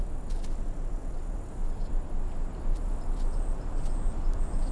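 Open-field ambience: a steady hiss with a low rumble, a few sharp clicks, and, in the second half, short high chirps about once a second, like an insect calling.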